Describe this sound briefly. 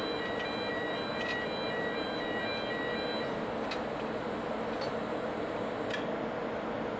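Steady, loud drone of running machinery.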